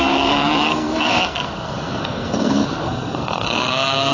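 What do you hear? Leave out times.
Dirt bike engines revving hard on a dirt track, the pitch climbing in three long pulls under acceleration with dips between as the throttle is rolled off.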